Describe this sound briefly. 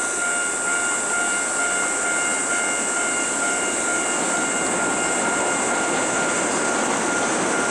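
A diesel-hauled train of old passenger coaches running on the rails: a steady rumble with the clatter of wheels over rail joints.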